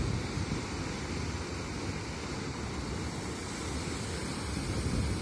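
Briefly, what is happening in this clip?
Waterfall cascading over rock ledges into a pool.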